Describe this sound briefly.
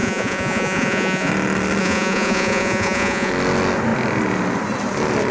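Mercedes CLS 500's V8 engine accelerating away.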